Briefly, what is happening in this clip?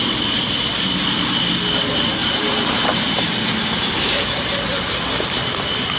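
Night insects, crickets, chirring steadily in several high-pitched layers over a low background hum, with a few faint ticks.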